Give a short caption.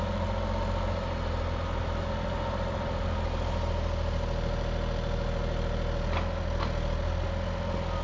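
Heavy diesel engine running steadily.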